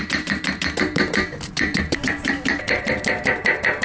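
Kitchen knife chopping vegetables quickly on a wooden block, with fast, even strikes at about seven a second.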